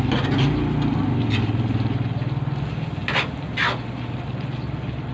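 A spatula stirring a coconut-milk stew in an aluminium pan, scraping and clicking against the pan a few times, over a steady low engine-like hum.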